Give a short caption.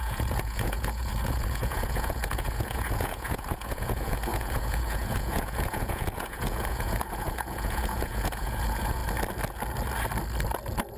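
Loud, steady wind buffeting on the microphone of a camera travelling fast down a rough woodland trail, mixed with the rumble and rattle of jolting over the ground.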